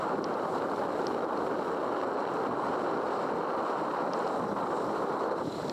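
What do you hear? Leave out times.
Steady rush of wind buffeting the microphone, mixed with spray off a kiteboard planing fast over choppy sea.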